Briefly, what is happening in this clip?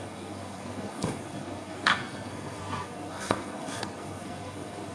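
A kitchen knife cutting through tomatoes on a plastic cutting board, with irregular knocks of the blade on the board.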